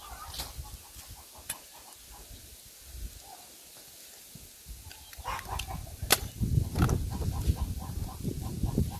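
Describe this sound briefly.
Chickens clucking, with rustling and crackling of dry weeds and dead vines being pulled up and raked.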